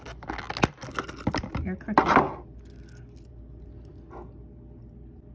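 Clear plastic bag crinkling and crackling as it is handled around a small keychain figure, busy sharp crackles with a louder burst near the end, stopping about two and a half seconds in.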